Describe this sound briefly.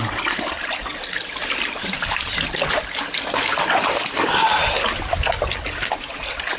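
A thin stream of water trickling out of a drain opening, with irregular wet slaps and splashes of stranded carp flopping in shallow water and mud.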